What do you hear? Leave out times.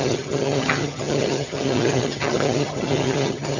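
Electrolux LQ11 top-load washing machine agitating: water sloshes in a steady, pulsing back-and-forth churn over the motor's hum.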